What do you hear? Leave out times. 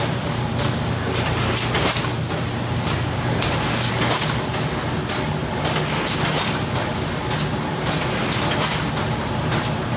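Thermoforming production line running: a steady machine drone with a low hum and a thin high whine, broken by frequent short hisses and clicks.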